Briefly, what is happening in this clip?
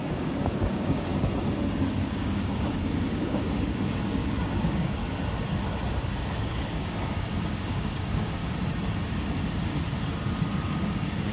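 Steady rumble of a passenger train running, heard inside a carriage with open windows, the noise mostly low.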